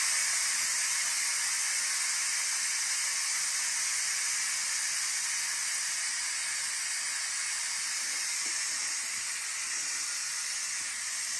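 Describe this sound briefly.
Steam hissing out of the pressure-release vent of a Tefal CY505E40 Multi Cook electric pressure cooker while the release button is held down, letting off the pressure after cooking so the lid can be opened.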